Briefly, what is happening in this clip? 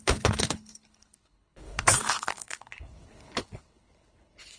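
Things being crushed under a car's tyre.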